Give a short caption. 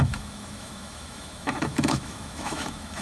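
The glovebox lid of a 2008 Smart Passion coupé is pushed shut.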